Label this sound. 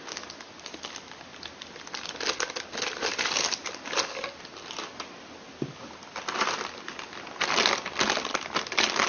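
plastic bag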